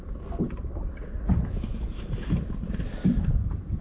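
Low rumble with several soft, irregular knocks and slaps, water lapping against the hull of a small open boat.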